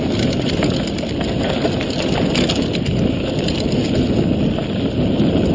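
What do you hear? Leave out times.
Mountain bike riding fast down a dry dirt trail: heavy wind rumble on the microphone over the crunch and rattle of the tyres and frame, with scattered knocks over bumps.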